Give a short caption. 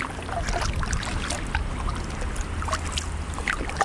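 Kayak paddle strokes splashing and dripping in calm river water, irregular and close.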